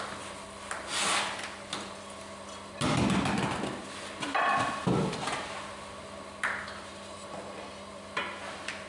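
Handling noise as a heavy metal weight disc on a thin wire is lifted and hung from a wooden stand: a run of irregular knocks, clunks and scrapes, loudest in a cluster about three to four and a half seconds in.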